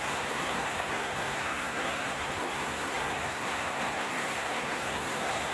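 A tall waterfall cascading down a cliff face, a steady rushing of water. A crowd's voices and shouts come faintly over it.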